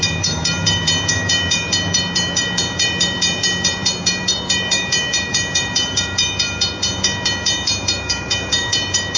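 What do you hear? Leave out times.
Railroad crossing warning bell ringing continuously in a rapid, even stroke while the crossing signals flash with no train present.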